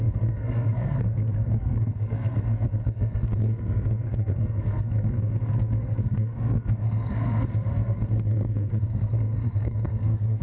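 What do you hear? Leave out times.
Steady low rumble of a bicycle rolling over wet city streets, picked up through a handlebar-mounted GoPro Hero 2.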